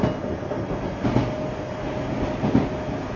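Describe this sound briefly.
Odakyu 8000 series electric train car with field-chopper control, running at speed between stations. Its wheels click over the joints of jointed rail, under a steady hum.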